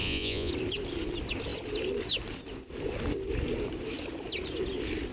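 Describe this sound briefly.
A flock of house sparrows chirping constantly at close range, dozens of short overlapping chirps, with wings fluttering as birds land on and take off from the feeding hand.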